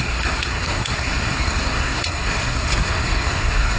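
A tobacco pipe being relit with a lighter and puffed: a handful of short, sharp clicks and pops at irregular intervals over a low steady rumble.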